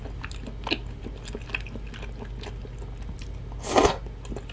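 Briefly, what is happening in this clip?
Close-miked eating sounds: chewing soft, chewy tteokbokki rice cakes and fish cake in sauce, with wet mouth sounds and many short clicks.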